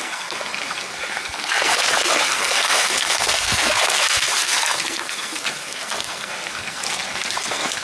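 Floodwater rushing past a bank, a steady noisy wash that gets louder for a few seconds from about one and a half seconds in, with scattered small splashes near the end.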